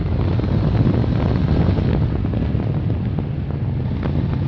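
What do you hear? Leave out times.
Kawasaki ER-6n's parallel-twin engine running steadily at road speed, mixed with wind rushing over the microphone.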